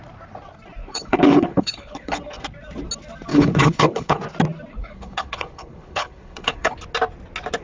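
Metal tools clinking against the steel spider arm, bolts and drum of a washing-machine tub, a string of short sharp clinks, with two louder, longer sounds about one and a half and three and a half seconds in.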